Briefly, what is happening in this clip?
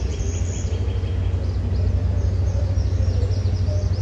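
Outdoor nature ambience: small birds chirping in quick series of short, high, falling notes over a steady low rumble.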